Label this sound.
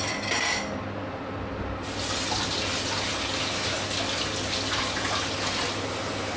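water tap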